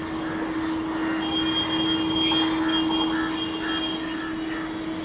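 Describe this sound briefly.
Electric multiple unit local train running toward the listener, giving a steady electrical hum with a light, regular clatter of wheels over the rails.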